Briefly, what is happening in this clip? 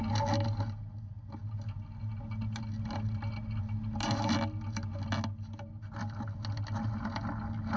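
Steady low drone of a scallop fishing boat's engine.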